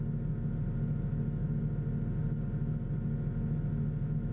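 Rotax 912-series flat-four engine and propeller of a TL-3000 Sirius light aircraft running steadily at climb power, a low, evenly pulsing drone.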